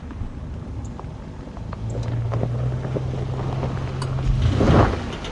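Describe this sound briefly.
A line of 4x4 trucks and SUVs drives past one after another on a gravel track, their engines swelling as each comes close and fading as it goes.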